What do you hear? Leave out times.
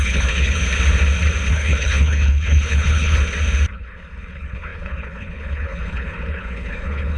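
Yak-52's nine-cylinder radial engine running at taxi power with rushing air.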